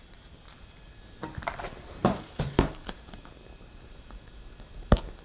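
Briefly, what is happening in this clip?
Scattered small clicks, taps and knocks of hands handling a small screw and washer and picking up and turning an RC flying wing on a hard countertop.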